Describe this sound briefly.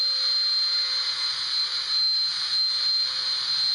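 Corded electric horse clippers running with a steady high-pitched whine while clipping hair.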